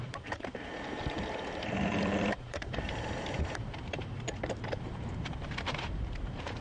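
Metal parts and hand tools being handled at a small lathe's chuck: a run of sharp clicks and light knocks as parts are fitted and tightened. A brief steady hum sounds around one and a half seconds in and cuts off suddenly.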